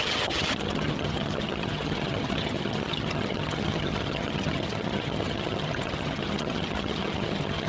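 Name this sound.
rain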